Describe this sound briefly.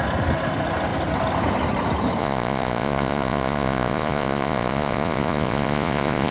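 Scania P340 tipper truck's diesel engine running steadily at idle.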